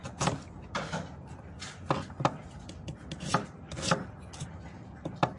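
Kitchen knife chopping on a cutting board in uneven strokes, roughly two a second.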